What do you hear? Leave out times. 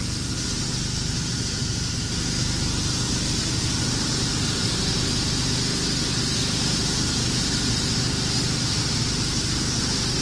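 PE film water-ring pelletizing line running: a steady machine drone with a low hum and a high hiss.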